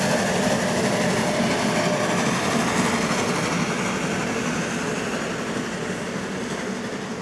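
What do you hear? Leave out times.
Narrow-gauge steam locomotive 99 6101 passing close by under steam, its sound dropping in pitch as it goes past.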